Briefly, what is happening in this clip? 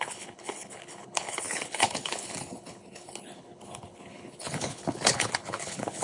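A sheet of US letter paper being folded and creased by hand: irregular crinkling and rustling, with short sharp crackles as creases are pressed in.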